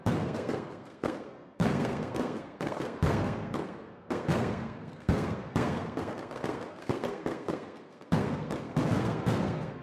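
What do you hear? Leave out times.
Mascletà.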